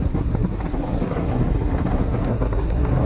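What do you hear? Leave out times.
Wind buffeting the microphone of a Honda Transalp 600 motorcycle riding a dirt track.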